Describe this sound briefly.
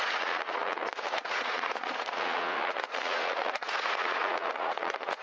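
New Year's Eve rockets and firecrackers going off all over a city: a continuous mass of overlapping bangs and crackles.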